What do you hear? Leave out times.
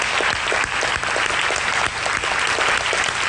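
Theatre audience applauding steadily: a dense, even patter of many hands clapping that neither builds nor fades.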